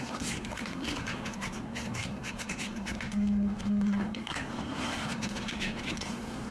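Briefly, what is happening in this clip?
Plastic opening card scraping and ticking as it is worked along the edge of a phone's glass back cover, cutting through the adhesive: faint, irregular scratches over a steady low hum.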